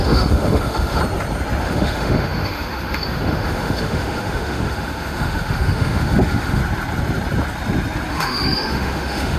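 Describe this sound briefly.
Heavy diesel truck engine running at low speed as the loaded truck eases down the bank toward the river, with a low rumble throughout.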